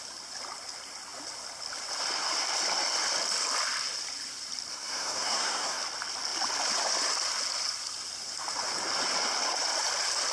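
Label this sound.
waves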